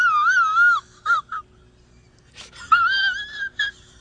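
A man whimpering in a high, quavering falsetto, like someone about to cry. There is a long wavering whine for about a second, two short catches, then another wavering whine about three seconds in.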